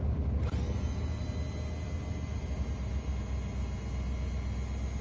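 HWH hydraulic leveling-jack pump's electric motor running, its negative lead now grounded through an added external bolt on the case after the internal ground failed. About half a second in, a high whine comes up to speed and holds steady over a low rumble.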